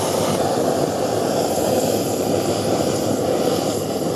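Gas blowtorch flame burning with a steady rushing noise as it glazes a thin layer of sugar on a crème brûlée, caramelising the topping.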